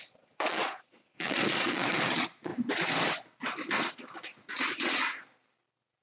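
Rattling and rustling handling noise in a string of bursts, heaviest about one to two seconds in and dying away about five seconds in.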